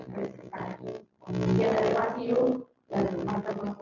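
A woman's voice talking into a handheld microphone, hard to make out, cutting out to silence twice, about one and three seconds in.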